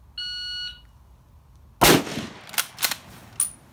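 Shot-timer beep lasting about half a second, then a single .30-06 rifle shot from an M1903 Springfield, followed by several sharp metallic clicks as the bolt is worked.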